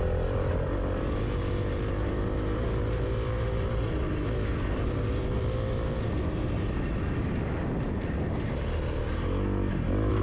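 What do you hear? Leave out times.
Kawasaki KLX300 dual-sport motorcycle's single-cylinder four-stroke engine running under way on dirt single track, its revs rising and falling again and again as the throttle is worked.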